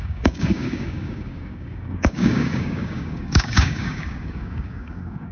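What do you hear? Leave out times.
Aerial fireworks bursting overhead.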